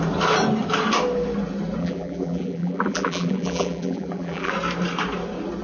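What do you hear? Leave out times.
Small plastic clicks and rattles from portable cassette players being handled and taken down from a wire mesh, coming in short clusters with pauses between, over a low steady hum.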